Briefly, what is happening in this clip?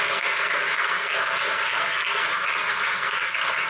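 Audience applauding, many hands clapping at once at an even level.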